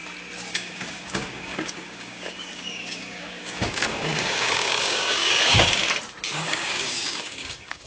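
Handling noise from a phone carried in hand, with scattered knocks and thumps; a steady low hum stops about four seconds in, giving way to a louder rush of noise, with one loud thump near six seconds.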